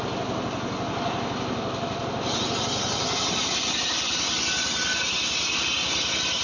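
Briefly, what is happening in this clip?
Homemade engine-driven saw bench cutting a teak log: the engine runs steadily throughout, and the blade bites into the wood in several long, loud cuts.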